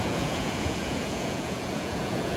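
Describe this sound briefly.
Black Sea surf: waves washing in.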